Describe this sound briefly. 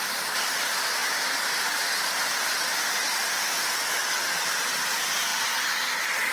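Deutsche Bahn ICE 3 high-speed train rushing past at speed: a loud, steady rush of air and wheel noise that cuts in abruptly.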